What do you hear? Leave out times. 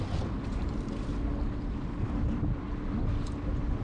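Wind buffeting the microphone on a small boat at sea, over the steady low running of an outboard motor held in reverse to keep position against the drift.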